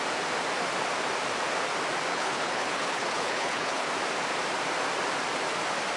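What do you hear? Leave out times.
Taughannock Creek rushing over low shale ledges and riffles.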